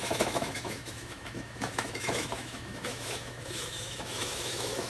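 Small cardboard box handled by hand: irregular scratchy scrapes, rustles and light taps of fingers on cardboard, busiest in the first couple of seconds and softer after.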